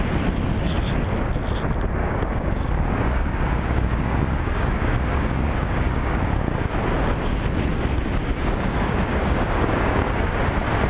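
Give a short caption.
Steady wind rush on the onboard camera microphone of a radio-controlled slope glider in flight, with no motor sound.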